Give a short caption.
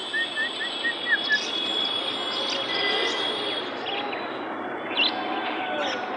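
A flock of caged budgerigars chirping and chattering over steady market noise.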